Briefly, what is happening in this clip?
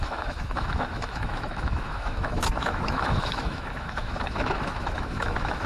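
Loud wind buffeting on the microphone of a camera riding a mountain bike down a rocky singletrack.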